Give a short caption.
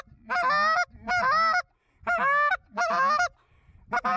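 Hand-blown goose call.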